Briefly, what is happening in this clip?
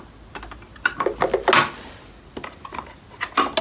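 Hard plastic clicks, snaps and rattles from the covers of a Philips XD3110 bagged vacuum cleaner being handled, as the dust-compartment lid is worked and the rear filter cover is opened. The clicks are irregular.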